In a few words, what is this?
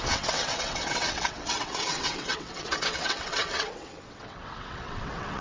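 traffic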